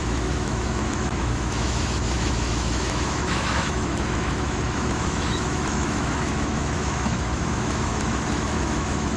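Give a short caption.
Mini excavator's diesel engine running steadily at working speed while it handles brush.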